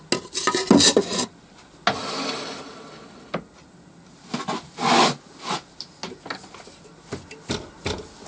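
Metal pen-kit parts and lathe fittings being handled during assembly: a cluster of clanks and knocks near the start, loudest about half a second in, then a scrape about one and a half seconds in, and scattered clicks and taps after.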